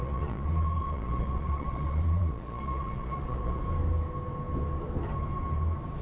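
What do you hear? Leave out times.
Electric train running on its rails, heard from on board.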